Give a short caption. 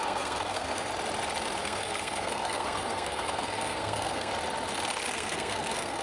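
Radio-controlled model tractor pulling a model manure spreader, its small electric motors giving a steady high whine over a constant background hiss.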